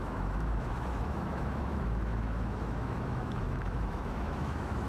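Lifted Chevy Silverado pickup driving slowly across a lot, its engine giving a steady low rumble along with tire and road noise.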